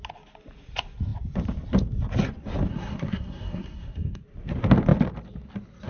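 Plastic housing parts of a small battery chainsaw being pulled apart and handled: irregular clicks, knocks and scrapes of hard plastic, with the loudest knocks about four and a half and five and a half seconds in, over a low rumble.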